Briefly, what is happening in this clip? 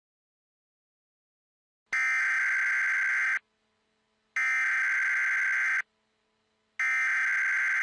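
Emergency Alert System broadcast signals.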